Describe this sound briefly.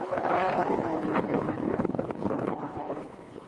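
Off-road race truck engine revving hard under load as it climbs a dirt hill, its pitch rising and falling. Wind buffets the microphone.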